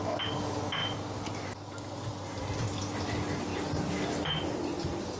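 Chili sambal being ground with a pestle in a mortar: wet crushing and scraping, with a few sharp knocks of the pestle against the mortar.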